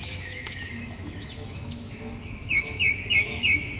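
Small birds chirping over and over in short arching calls, with a run of four louder chirps about three seconds in, over a low steady background rumble.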